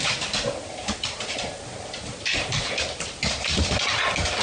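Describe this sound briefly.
A springer spaniel and a black lab play-wrestling on a hardwood floor: claws clicking and scrabbling, and paws knocking, in a quick, irregular patter.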